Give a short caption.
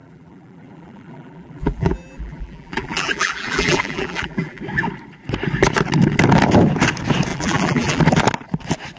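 Wind rushing over the camera microphone during a low paraglider flight.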